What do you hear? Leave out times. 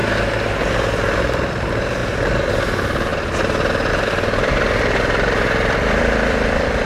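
Motorcycle engine running under way, its note stepping up and down a few times, over a steady rushing noise.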